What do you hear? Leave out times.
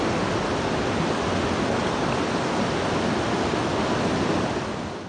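Fast-flowing river rushing over rapids, a steady even rush of whitewater.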